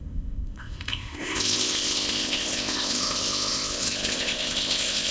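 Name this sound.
bidet tap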